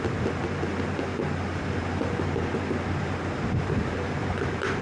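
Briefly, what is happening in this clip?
Corrugated cardboard box being handled and folded by hand.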